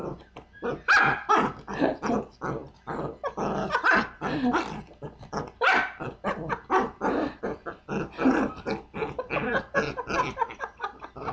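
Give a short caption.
Pomeranian growling and barking at a hand wrestling with it.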